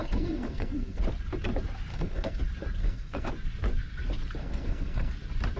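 Footsteps on a walkway of lashed bamboo poles: irregular hollow knocks and clacks as the poles shift and strike each other underfoot, over a steady low rumble.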